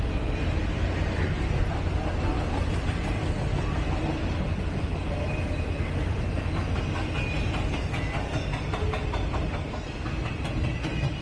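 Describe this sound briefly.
Freight train of autorack cars rolling past: a steady rumble of steel wheels on rail, with a faint high wheel squeal.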